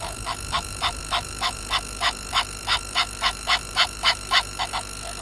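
A frog calling at a waterhole: a steady series of short croaks, about three a second, swelling louder towards the middle and weaker near the end.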